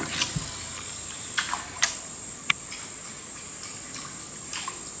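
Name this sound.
insect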